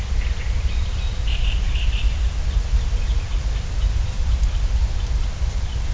Berlin, Buch, Mittelbruch / Torfstich - wetland, nature reserve
01:00 Berlin, Buch, Mittelbruch / Torfstich 1